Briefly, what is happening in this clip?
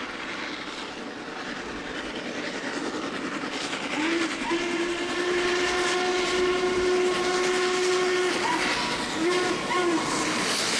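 N&W No. 1218, a Class A 2-6-6-4 articulated steam locomotive, working hard under the load of a 100-car coal train. Its exhaust beats grow steadily louder as it approaches.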